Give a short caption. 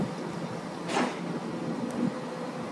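Komatsu hydraulic excavator's diesel engine running steadily while its attachment works at a building's steel frame, with several sharp bangs and crashes of metal and debris.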